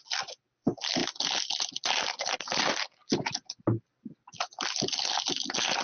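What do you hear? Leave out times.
Foil wrappers of 2018 Bowman baseball card packs crinkling and tearing as the packs are ripped open by hand.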